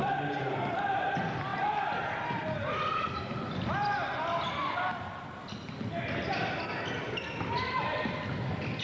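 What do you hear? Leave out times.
Basketball being dribbled on a hardwood gym floor during play, with voices calling out over it.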